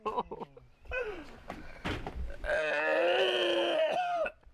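A man retching and vomiting: a few short heaves, then one long, loud groaning heave that breaks off about four and a half seconds in.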